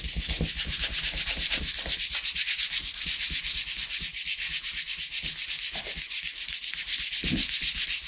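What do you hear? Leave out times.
Fast back-and-forth hand rubbing along a leather welt strip.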